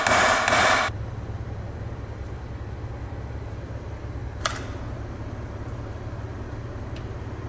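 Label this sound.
hammer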